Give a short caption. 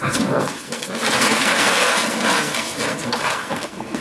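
Five-week-old Boerboel puppies whimpering and yelping.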